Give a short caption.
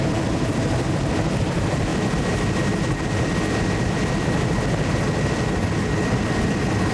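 Steady drone of a low-flying survey aircraft's engine heard from inside the cabin, with a faint steady high whine running through it.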